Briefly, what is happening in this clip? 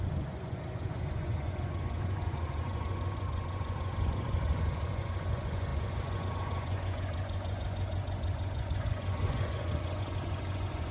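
Turbocharged Subaru Impreza STi flat-four boxer engine idling steadily with the bonnet open, a forged Prodrive build.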